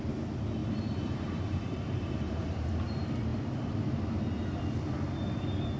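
Steady low rumble of distant city traffic, with a few faint short high tones over it now and then.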